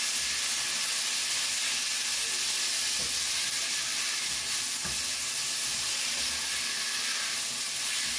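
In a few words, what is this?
frying pan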